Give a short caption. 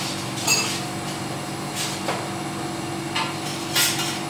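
Kitchen clatter of pans and utensils.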